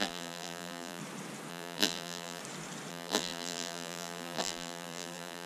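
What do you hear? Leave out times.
Large knife blade chopping into a thin wooden pole.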